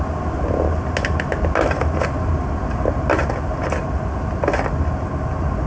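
Light, irregular clicks and taps, about half a dozen, the sharpest about one and a half seconds in, from a hot glue gun being squeezed and handled against a paper tube on twisted wire.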